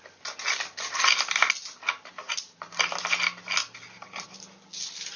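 Coins clinking and rattling in the birdhouse's wooden donation box as it is handled, in a few jingling bursts with pauses between them.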